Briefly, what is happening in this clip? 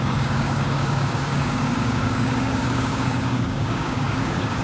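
Hino AK-series bus's diesel engine running under way, heard from inside the cabin: a steady engine drone that drifts a little in pitch with speed, mixed with road and traffic noise through the open windows.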